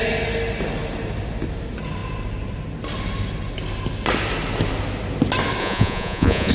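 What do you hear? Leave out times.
Badminton rackets striking a shuttlecock in a rally.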